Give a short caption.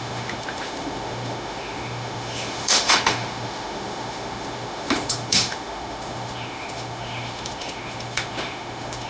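Scattered sharp clicks and knocks of kitchen handling.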